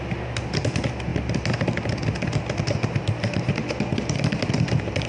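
Rapid, irregular clicking and clattering over a low steady hum.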